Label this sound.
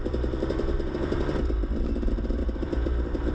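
dirt bike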